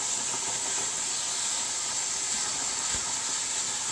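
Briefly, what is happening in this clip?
CNC plasma cutter cutting steel plate, with the steady hiss of the arc and air.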